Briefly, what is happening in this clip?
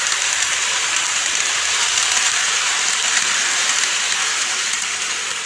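Model 189-series train running on plastic viaduct track.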